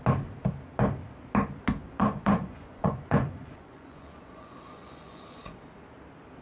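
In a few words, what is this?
mallet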